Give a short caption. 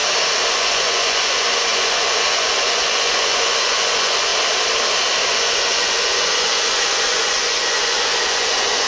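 Steady rush of air from an electric blower aimed at a loose long-sleeved t-shirt, with the fabric fluttering in the airflow. The sound holds even and unbroken throughout.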